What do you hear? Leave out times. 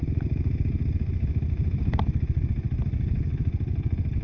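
Motorcycle engine running as the bike is ridden.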